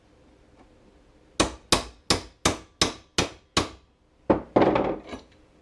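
Hammer striking a small steel punch seven times in quick succession, about three blows a second, driving a roll pin out of an Arctic Cat roller secondary clutch. A short burst of metal clatter follows about a second later.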